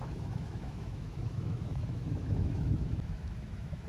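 Heavy rain falling over floodwater under a constant low rumble, with a man's feet splashing as he wades through shallow water.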